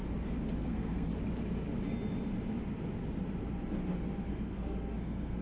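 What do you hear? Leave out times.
Nagoya Municipal Subway Meijo Line 2000-series train running steadily through its underground tunnel, a constant rumble of wheels and running gear heard from inside the passenger car.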